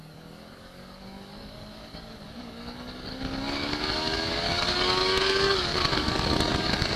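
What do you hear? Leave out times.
2018 Yamaha YZF-R3's 321 cc parallel-twin engine accelerating.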